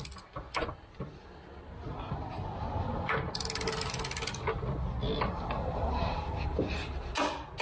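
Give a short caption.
Hand socket ratchet clicking in short runs of strokes as nuts are run onto the rear suspension brace bolts.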